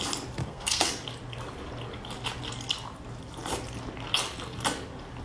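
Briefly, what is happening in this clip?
Close-up eating sounds of wide flat mianpi noodles in chili oil: wet slurps as strips are sucked into the mouth, with chewing and lip smacks at irregular intervals over a faint low hum.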